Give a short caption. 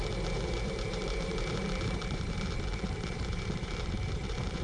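Wind rushing over the microphone of a camera on a moving bicycle: a steady, loud, low rumbling rush.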